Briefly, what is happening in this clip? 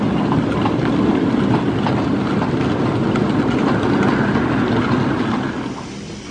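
HO-scale model goods train rolling past on sectional track: a steady rumble of small wheels on the rails with scattered clicks.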